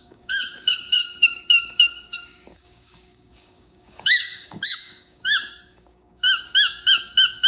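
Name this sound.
cockatoo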